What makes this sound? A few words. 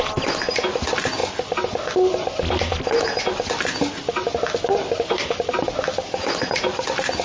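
clicking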